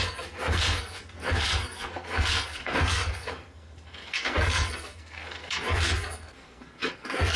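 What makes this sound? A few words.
motorcycle kickstart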